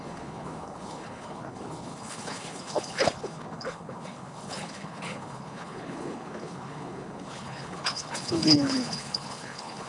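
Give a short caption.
Dog rubbing and rolling in wet grass on a leash: scattered rustles and clicks.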